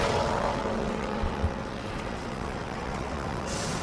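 City street traffic: a passing vehicle's engine hum over steady road noise, loudest in the first second or two and then easing.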